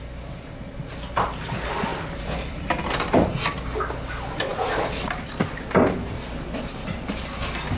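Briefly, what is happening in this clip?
Scattered knocks and clatter from work at a brick bread oven.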